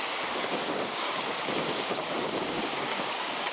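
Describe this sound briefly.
Fast, shallow river water rushing and splashing steadily over stones.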